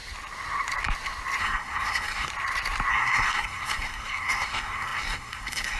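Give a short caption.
Climbing gear knocking and scraping against glacier ice.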